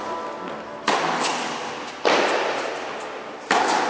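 Tennis ball struck by rackets in a rally: three loud hits roughly a second and a quarter apart, with fainter knocks between them. Each hit rings out in the reverberant, metal-walled indoor tennis hall.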